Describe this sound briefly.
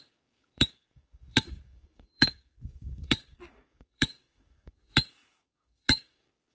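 Hammer driving a steel trap stake down into hard clay ground.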